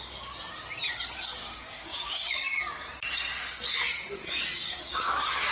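Many small aviary birds and small parrots chirping and squawking at once, short overlapping calls all through, growing denser about five seconds in; a single sharp click a little past three seconds.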